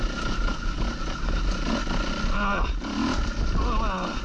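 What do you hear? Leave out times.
Kawasaki KX450 four-stroke dirt bike engine running under load while climbing a rocky trail, its pitch rising and falling with the throttle, with wind rumble on the helmet microphone.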